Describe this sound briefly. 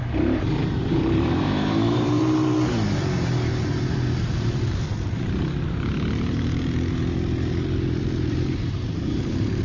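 Quad bike (ATV) engines revving up and down while riding, the pitch rising and falling again and again.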